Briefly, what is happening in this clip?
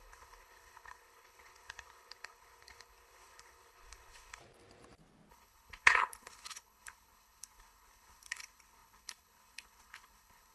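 Scattered sharp clicks and knocks from an iPhone being handled with long nails and small tools on a rubber mat.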